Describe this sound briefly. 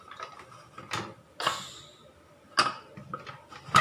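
Pressure cooker being handled to open it, its pressure already released: a string of separate metallic clicks and clanks from the weight and lid, about seven in all.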